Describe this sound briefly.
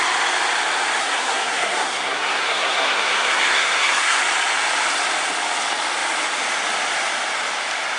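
Class 150 Sprinter diesel multiple unit running past and pulling away, its diesel engines and wheels making a steady, loud noise.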